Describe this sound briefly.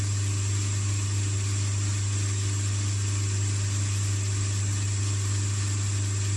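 Shoe finishing machine's motor running steadily with a strong low hum while a leather sole is held to its spinning sanding wheel to sand it flush with the welt.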